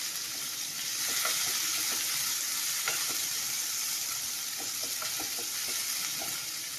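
Chopped onions sizzling steadily in hot oil in a nonstick pan as they start to fry, stirred with a wooden spatula that gives scattered light taps and scrapes against the pan.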